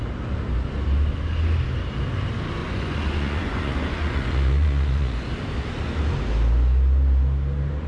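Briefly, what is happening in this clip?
Street traffic: a car passes.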